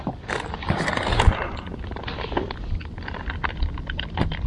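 Irregular light clicks and knocks from fishing tackle being handled in an inflatable boat, thickest about halfway through.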